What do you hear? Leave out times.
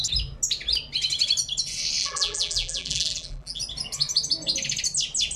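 European goldfinch (parva race) singing.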